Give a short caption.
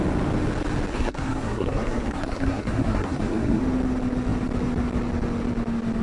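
Honda CBR600RR inline-four engine held wide open in a high gear at over 170 km/h.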